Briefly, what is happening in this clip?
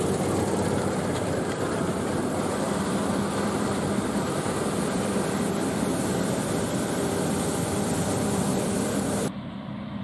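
John Deere combine harvester cutting wheat: a steady engine and threshing-machinery noise with a low hum.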